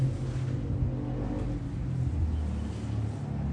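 A low, steady motor hum, with a deeper tone joining about one and a half seconds in and dropping out near the end.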